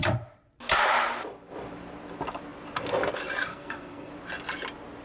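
Hub motor parts being handled: a small knock just after the start, a loud knock about a second in, then lighter scattered clicks and rubbing as the long metal guide rod is handled at the motor.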